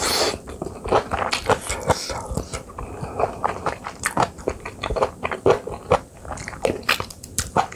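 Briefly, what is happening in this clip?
Close-miked eating: chewing and crunching of kkakdugi (cubed radish kimchi) fried rice, with many sharp clicks of a spoon against the bowls and pan.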